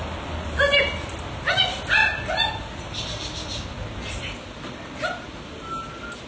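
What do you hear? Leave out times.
A dog whimpering.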